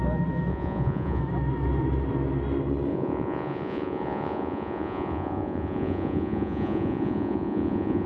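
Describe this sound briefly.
Radial piston engines of a formation of North American T-6 Texan aerobatic planes, droning loudly as they fly overhead, the sound rising and falling in pitch as the aircraft pass and manoeuvre.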